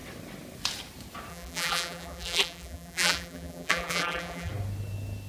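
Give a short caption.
Kitten playing and clambering in a wire pet cage: a series of short, scratchy rustles and rattles, about a dozen at uneven intervals.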